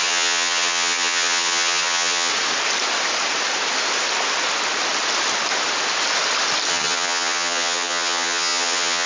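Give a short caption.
Fast-flowing river water rushing and churning, a steady even rush.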